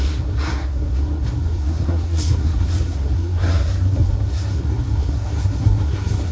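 A man's breathing and movement noises, with faint rustling and shuffling as he gets up from carpeted stairs, over a steady low hum.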